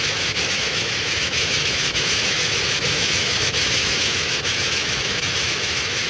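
Audience applauding steadily. It cuts off suddenly near the end, and an orchestra starts to play.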